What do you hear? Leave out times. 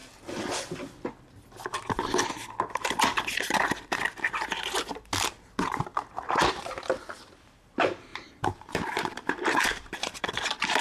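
Plastic wrap being torn and crinkled and cardboard handled as a sealed box of baseball cards is opened, in irregular crackling bursts with short pauses.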